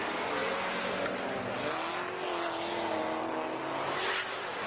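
Several race cars' engines revving at once, their pitches rising and falling as the drivers accelerate and lift off.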